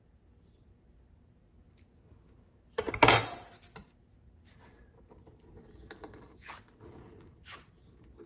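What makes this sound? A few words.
leather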